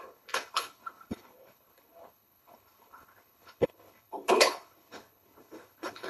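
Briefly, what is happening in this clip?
Scattered plastic clicks, knocks and rubbing as an LED headlight bulb, its wiring plug and the rubber dust cover are handled and fitted into the back of the headlight housing.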